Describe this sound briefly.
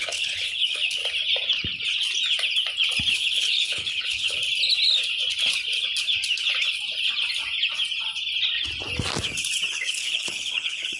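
A large flock of six-day-old broiler chicks peeping continuously, many high cheeps overlapping into a steady chorus.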